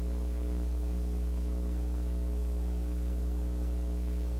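Steady low electrical hum, mains hum with a stack of overtones, that does not change.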